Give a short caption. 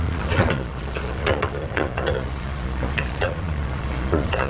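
Truck engine idling with a steady low hum.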